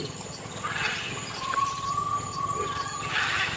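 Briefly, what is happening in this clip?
A herd of white-lipped peccaries calling as it wades across a stream.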